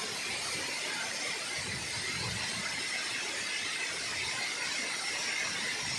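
Steady rushing hiss of rain and water pouring off a rock cave overhang, with a faint high tone running through it and low rumbles about one and a half seconds in and again near the end.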